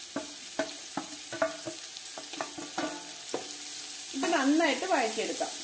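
Chopped onions sizzling in hot sunflower oil in a large aluminium pot. A wooden spatula scrapes them off a steel plate and stirs them, making many short ringing knocks. About 4.1 seconds in comes a louder wavering squeak, lasting about a second and a half.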